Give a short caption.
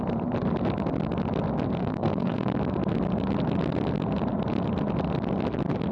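Steady rush of wind buffeting a bike-mounted action camera's microphone on a fast road-bike descent at about 30 mph.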